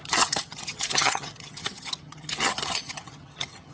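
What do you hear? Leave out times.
Foil wrapper of a 2022 Illusions football card pack crinkling and tearing as it is handled and opened by hand.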